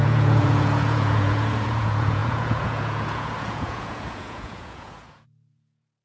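The last strummed acoustic guitar chord ringing on and fading away over a hiss, until the sound cuts off abruptly about five seconds in.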